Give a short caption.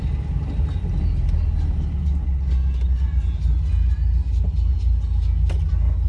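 1968 MGB GT's 1.8-litre four-cylinder engine heard from inside the car while driving slowly, a steady low drone.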